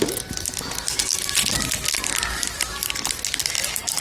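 Plastic candy wrappers crinkling as a hand rummages through a jar of individually wrapped mouth-freshener candies and picks one out: a dense run of small crackles and rustles.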